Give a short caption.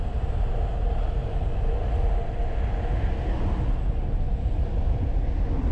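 Wind rushing over the microphone and tyre noise from a Brompton folding bike coasting fast downhill, with a steady two-note whine over the rumble.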